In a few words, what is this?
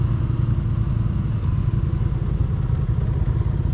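ATV engine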